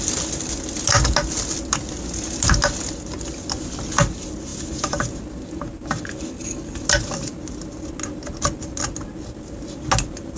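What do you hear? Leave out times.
Irregular sharp metal clicks and taps of a small screwdriver and gloved hands working at a snowmobile engine's piston and connecting rod while the piston is removed, mixed with rustling handling noise. A faint steady hum runs underneath.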